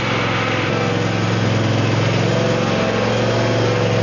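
Cub Cadet ZT1 50 zero-turn riding mower's engine running steadily as the mower is driven along.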